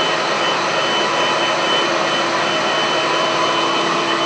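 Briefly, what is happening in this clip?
Handheld hair dryer running steadily as it blows wet hair dry, with a constant hum and a thin high whine over its airflow noise.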